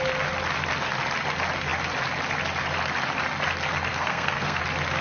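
Television studio audience applauding steadily, with a low steady hum underneath.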